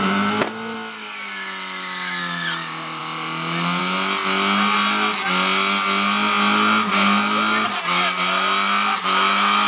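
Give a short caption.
Small car engine held at high revs during a tyre-smoking burnout, the revs wavering up and down with the spinning tyres.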